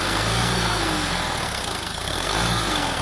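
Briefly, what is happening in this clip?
Kubota tractor's diesel engine working under load as it drives through deep muddy water, the engine note swelling and easing again and again. Water sloshes and splashes around the wheels.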